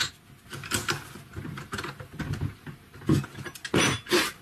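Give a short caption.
Metal parts being handled and fitted by hand: irregular clinks, scrapes and rattles as a steel flange and an abrasive cutting disc go onto a threaded shaft and a steel wheel guard is picked up.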